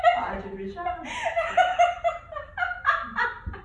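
A person laughing in short, high-pitched, cackling bursts with no words. A sharp click comes right at the end.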